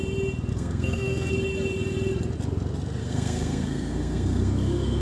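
Auto-rickshaw engine running and the three-wheeler rattling along, heard from inside the open passenger cabin. A steady tone comes and goes in the first half, and the engine's low rumble grows louder about four seconds in.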